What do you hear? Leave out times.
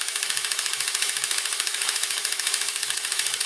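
Small electric DC gearmotor of a home-made hopper magazine running on a battery: a steady, fast rattling whir of motor and gears.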